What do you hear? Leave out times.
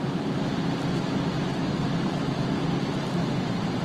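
Cabin noise of a 2016 Škoda Octavia III 2.0 TDI four-cylinder turbodiesel at full throttle above 200 km/h: steady wind and road roar over the engine hum.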